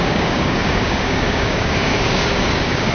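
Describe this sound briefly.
Steady rushing noise of road traffic in the rain.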